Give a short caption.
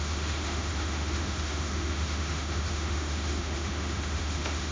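Boneless chicken in masala sizzling in a frying pan, a steady hiss over a constant low hum.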